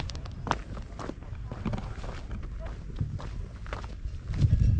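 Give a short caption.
Footsteps on a gravel path: irregular sharp crunches one after another.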